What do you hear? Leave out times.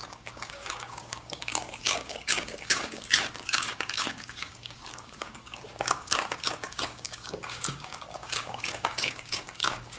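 A dog crunching and chewing hard, dry spiral pasta snacks.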